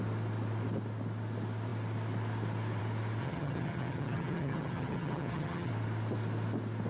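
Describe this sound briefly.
Chevrolet Corvair's air-cooled flat-six engine and road noise heard from inside the cabin while driving: a steady low drone over a rushing hiss.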